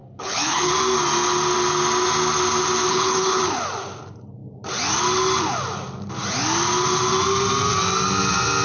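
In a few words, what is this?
toy plane motor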